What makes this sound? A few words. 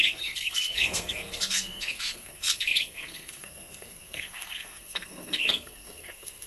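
budgerigar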